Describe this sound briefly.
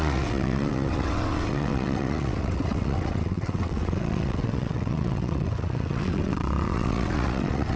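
Yamaha YFZ450R quad's single-cylinder four-stroke engine heard from on board, loud and revving up and down continually as the throttle is worked over a rough trail.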